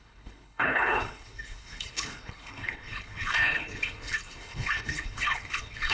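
Whisk stirring sugar into water in a stainless steel pot, with the liquid sloshing and the whisk clattering against the pot's sides to dissolve the brown and white sugar. It starts suddenly about half a second in.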